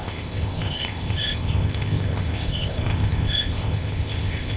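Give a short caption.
Steady chorus of crickets and other night insects, trilling in a fast, even pulse.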